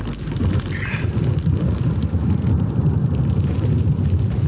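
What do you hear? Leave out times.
Heavy rain pattering on a rain-jacket hood close to the microphone during a thunderstorm, with a steady low rumble under it.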